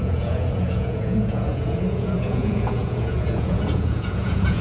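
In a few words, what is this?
traffic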